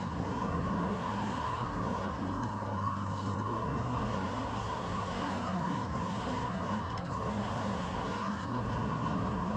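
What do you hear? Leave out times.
Supercharged engine of a rock bouncer revving hard and easing off over and over as it climbs, its pitch rising and falling with the throttle.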